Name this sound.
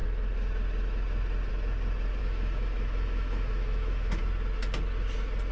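loader engine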